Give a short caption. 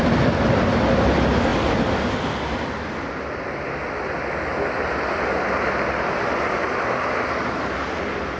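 Tatra T4D tram passing close on its rails, with a rumble and a whine that rises in pitch as it gathers speed.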